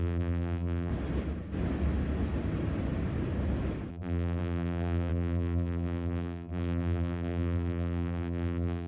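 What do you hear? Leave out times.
Steady low roar of a gold-melting furnace.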